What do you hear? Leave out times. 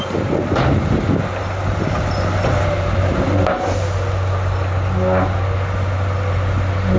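Heavy diesel engines of a Komatsu bulldozer and dump trucks running steadily with a low drone.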